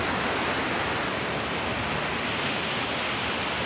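Steady rushing noise of wind buffeting the microphone, mixed with the wash of surf.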